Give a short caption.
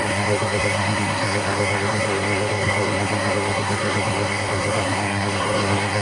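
Steady drone of an electric fan motor moving air: a low hum with a steady higher tone over an even rush of air, unchanging throughout.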